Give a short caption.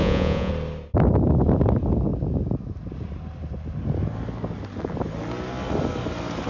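2021 Polaris RZR Pro XP's turbocharged 925 cc twin-cylinder engine under throttle in low range on sand.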